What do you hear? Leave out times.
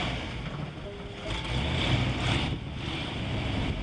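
1955 Ford station wagon's 292 Y-block V8 running, revving up in several surges as the car is backed into the garage.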